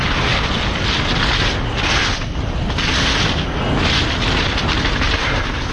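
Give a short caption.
Wind buffeting the camera microphone, mixed with tyre roar and rattling from a downhill mountain bike running fast down a dirt and mud trail.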